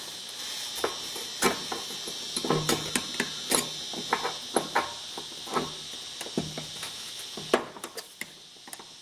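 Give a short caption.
Thin metal tool clicking and scraping against the rotor and vanes of a Hutchens air sander's air motor as the dirty, gummed-up vanes are pried loose.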